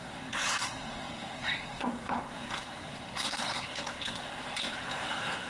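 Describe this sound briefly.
An LTO-2 tape drive loading a cartridge: a run of irregular mechanical clicks and clunks as the loader seats the cartridge and threads the tape leader.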